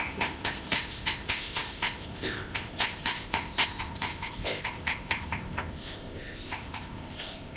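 Rhythmic metallic tapping, about three to four strikes a second, that grows weaker and uneven about four and a half seconds in.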